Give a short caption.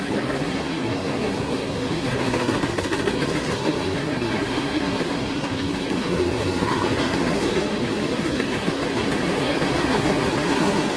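Freight train's covered hopper and tank cars rolling past at speed: a steady, loud rolling noise of steel wheels on the rails.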